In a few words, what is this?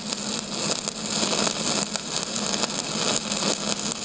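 crackling noise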